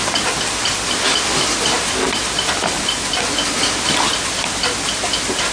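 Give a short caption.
Winterhalder & Hofmeier drop dial regulator clock's deadbeat escapement ticking faintly and evenly, with a few louder, irregular clicks over the ticking.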